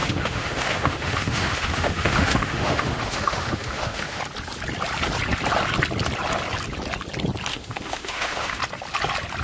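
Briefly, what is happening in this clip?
Shallow muddy water sloshing and mud squelching as hands grope and dig through it, with many small splashes and clicks.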